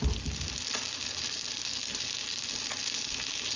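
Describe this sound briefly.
Tilapia fillet sizzling steadily as it pan-fries in hot oil. A few dull knocks come through the sizzle.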